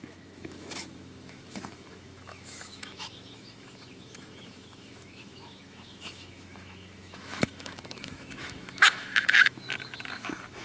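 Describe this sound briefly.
A Chihuahua playing on a grass lawn, rolling and nosing about.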